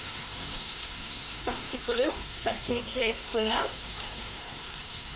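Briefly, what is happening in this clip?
Chopped onions, whole spices and green chillies sizzling in hot oil in a pan, with a wooden spatula stirring and scraping against the pan in short strokes. Short pitched sounds come and go in the background.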